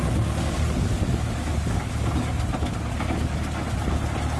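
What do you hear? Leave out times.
Sonalika DI 47 4x4 tractor's diesel engine running steadily under load, pulling a Shaktiman rotavator whose blades churn the mud and water of a flooded paddy field.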